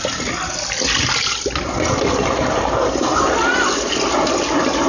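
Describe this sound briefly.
Kitchen tap running, its spray splashing onto a plastic tray held in a stainless steel sink as the tray is rinsed, with a couple of brief low bumps.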